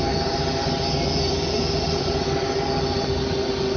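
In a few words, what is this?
car engine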